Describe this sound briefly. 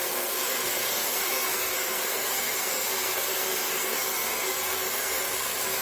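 Handheld hair dryer blowing steadily at an even level while hair is being blow-dried.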